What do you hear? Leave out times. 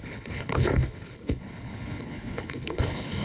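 Seam ripper ripping out the stitches that hold a proggy mat to a rug frame's webbing: soft rustling of cloth, broken by a handful of sharp snaps at irregular intervals.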